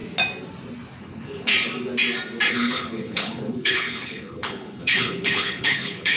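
A metal ladle clinks twice against a ceramic plate as fried noodles are served. Then comes a run of short metal scraping and clattering strokes, two or three a second, like a spatula working in a wok or pan.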